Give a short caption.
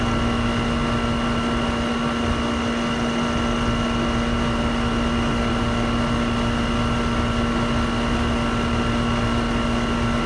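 A steady hum holding a few fixed pitches, unchanging throughout, with no thunder heard.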